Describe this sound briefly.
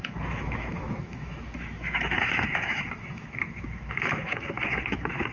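A sheet of origami paper rustling and crinkling as it is folded by hand, with fingers pressing and sliding along the creases against a tabletop. Short sharp ticks and taps come through now and then.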